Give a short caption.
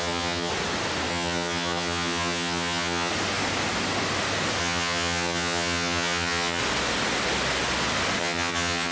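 Steady, even rush of falling water from the Amicalola Falls waterfall, with no change in level.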